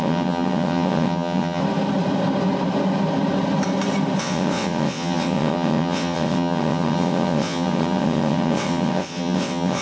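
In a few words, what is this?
spatula on pot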